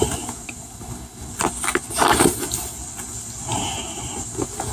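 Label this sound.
rustling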